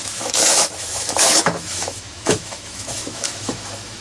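Fabric carrying case being opened by hand: three short scratchy rasps as the flaps are pulled apart, then one sharp click about two and a half seconds in.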